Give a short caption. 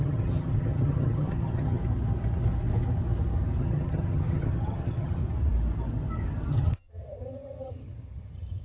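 Road and engine noise inside a moving vehicle's cabin.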